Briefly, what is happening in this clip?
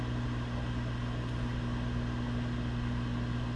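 GE built-in microwave oven running: a steady low electrical hum from its transformer with the even whir of its cooling fan.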